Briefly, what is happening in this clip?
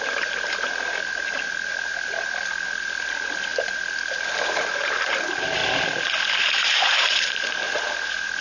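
Frogs calling at a waterhole at night.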